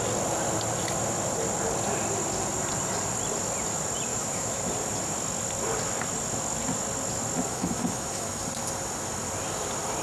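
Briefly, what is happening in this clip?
A steady, high-pitched chorus of insects.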